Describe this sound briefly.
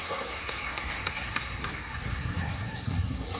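A basketball bouncing on a hardwood gym floor during play, with many people's voices calling out in a large hall.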